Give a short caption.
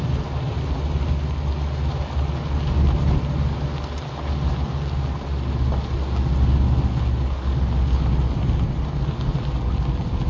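1986 Subaru Brat's flat-four engine running at low speed on a gravel road, a steady low rumble with the patter of tyres on gravel.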